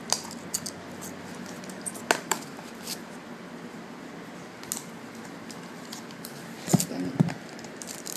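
Scattered light clicks, taps and crinkles of a CD album's plastic wrapping and packaging being handled, with a louder cluster of knocks about seven seconds in.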